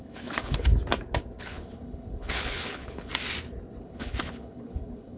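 Paper rustling and crinkling as a folded paper instruction sheet is unfolded and turned over, in a run of short rustles from about half a second in to near the end, with a soft bump about a second in.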